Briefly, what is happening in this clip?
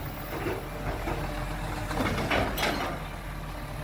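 Side-loader garbage truck at work.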